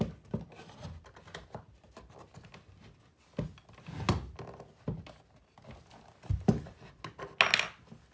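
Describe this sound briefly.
Irregular clicks, scrapes and knocks as a metal carriage bolt is worked by hand into a hole through a wooden table leg and frame, with several louder knocks among them.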